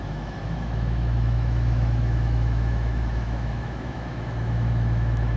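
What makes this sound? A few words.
diesel train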